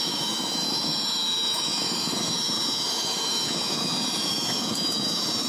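Steady whir of an electric auxiliary blower fan on a model steam locomotive's chimney, drawing the coal fire while steam is raised, with a high whine over it. A few light clinks of coal from a small shovel come near the end.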